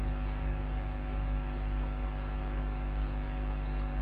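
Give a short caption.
Steady electrical mains hum picked up by the recording microphone.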